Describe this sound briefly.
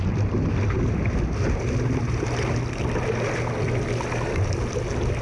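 Wind buffeting the microphone over water splashing and rushing against a small sailboat's hull as it moves. A steady, loud rush with small splashes scattered through it.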